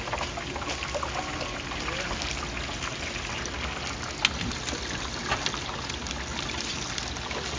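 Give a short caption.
Hot oil sizzling steadily as battered pork pieces deep-fry for sweet and sour pork.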